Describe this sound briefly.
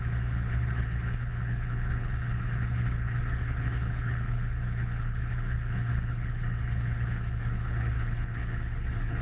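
Aventura amphibious ultralight's engine running steadily at high power as the aircraft lifts off the water and climbs, a continuous drone with no change in pitch.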